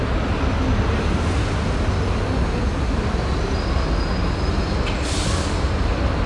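Steady dense city traffic noise, a low rumble of buses and other vehicles, with a short hiss about four and a half seconds in.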